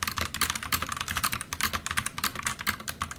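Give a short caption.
Fast typing on a Womier WK61 60% mechanical keyboard with its stock linear red switches in a plastic case: a dense run of light, hollow-sounding key clacks that pauses briefly a few times.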